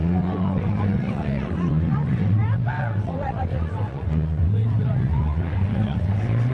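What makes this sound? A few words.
car engine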